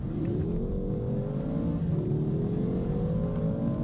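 Car engine accelerating hard at full throttle, its pitch climbing steadily and dropping at an upshift about two seconds in, then climbing again.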